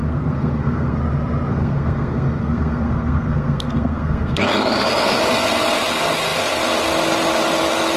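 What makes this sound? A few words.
angle grinder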